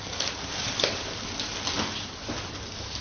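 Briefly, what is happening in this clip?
Shredded paper rustling and crinkling as ferrets dig and burrow through a heaped tray of it, with an irregular run of sharper crackles over a steady crinkle.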